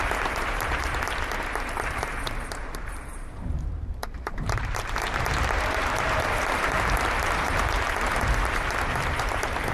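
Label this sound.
audience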